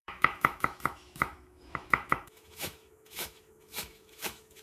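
Chef's knife chopping green onions on a wooden cutting board. A quick run of sharp knocks comes first, then from about halfway the strokes turn slower and softer, about two a second.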